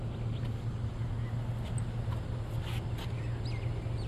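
A few short bird calls over a steady background rush, the two sharpest about three seconds in.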